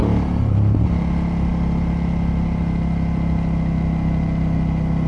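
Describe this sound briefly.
KTM 890 Duke L's parallel-twin engine running at a steady note.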